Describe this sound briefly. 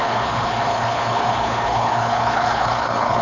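California Air Tools 2 HP ultra-quiet oil-free air compressor running steadily, a hum with a few held tones, refilling the tank after the regulator has been set.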